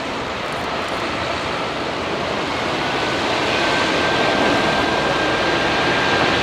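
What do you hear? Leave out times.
Sanriku Railway single-car diesel railcar running across a bridge, its engine and wheel noise growing louder as it comes closer.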